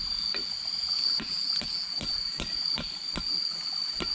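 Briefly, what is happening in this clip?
Steady high-pitched trilling of a cricket chorus.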